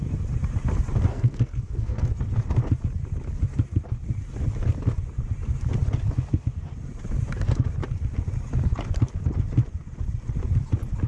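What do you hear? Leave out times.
Mountain bike riding fast down a rough dirt trail: continual rattling and knocking of the chain, suspension and frame as the tyres run over roots and bumps, over a steady low rumble of wind on the microphone.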